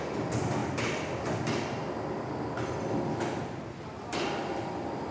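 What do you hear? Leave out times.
5-ton electric chain hoist on an overhead crane working under a heavy steel tank during a load test: clanking and rumbling metal.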